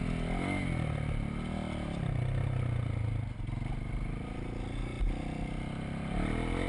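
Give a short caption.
Dirt bike engine heard from the rider's helmet, running steadily at speed with loud road and wind hiss.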